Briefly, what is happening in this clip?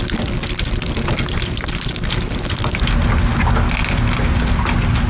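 Meltwater dripping and trickling from thawing icicles and snow, with scattered small drips and ticks over a steady low hum.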